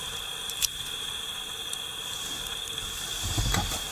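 Steady outdoor ambience: an even hiss with a constant high-pitched whine. A single short click comes about a second in, and a low muffled thump near the end.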